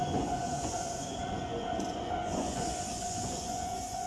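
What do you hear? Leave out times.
Keikyu 1500-series electric train slowing into a station across a level crossing.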